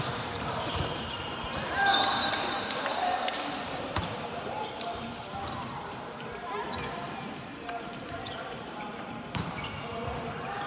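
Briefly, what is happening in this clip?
Indoor volleyball play in a large echoing hall.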